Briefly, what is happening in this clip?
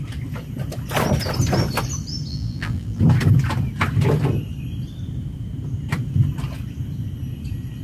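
A small wooden boat being paddled.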